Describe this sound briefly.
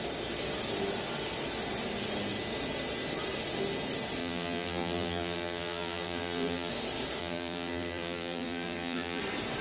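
CNC vertical machining centre milling a worm screw from polyethylene on its rotary axis, spindle turning at about 3000 rpm with flood coolant spraying on the cutter: a steady, high-pitched whine and hiss of spindle, cutting and coolant.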